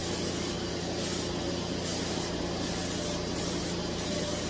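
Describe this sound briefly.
Fuji Q4 Platinum HVLP turbine running with a steady hum while the spray gun hisses on and off in repeated passes, spraying clear lacquer.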